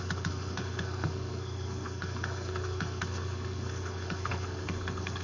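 Light, irregular clicks and taps of a stylus writing on a tablet screen, over a steady low hum.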